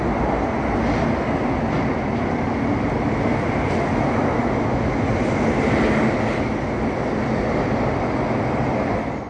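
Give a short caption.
MTR East Rail Line electric train running past close by along a station platform, a steady rumble and hiss of wheels and traction.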